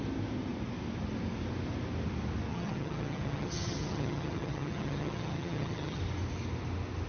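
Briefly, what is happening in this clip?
SRT Red Line electric commuter train running along the tracks, a steady noise strongest at the low end, with road traffic behind it.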